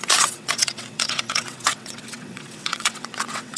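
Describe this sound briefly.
Small metal and plastic survival-kit items being dropped and shuffled by hand into a hard red plastic box. They clatter and click in irregular knocks.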